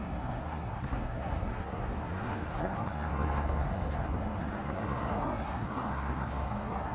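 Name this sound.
ambient noise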